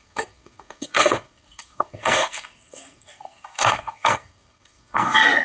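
Hands handling stiff cardstock and paper: several short, separate rustles and light taps, the longest one near the end.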